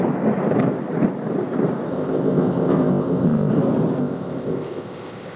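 Thunder rumbling over steady rain, swelling several times and then fading near the end, picked up by an iPhone's microphone.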